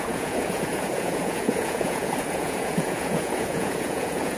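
Water rushing steadily along a narrow concrete irrigation channel.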